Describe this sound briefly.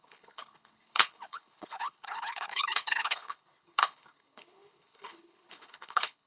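Flat plastic weaving strip being threaded and dragged through the woven plastic of a tote bag.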